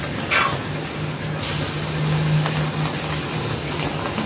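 Rice-flour batter sizzling as it is ladled into the cups of a hot clay pitha mould, a steady hiss that turns brighter and a little louder about one and a half seconds in. A short scrape sounds about half a second in.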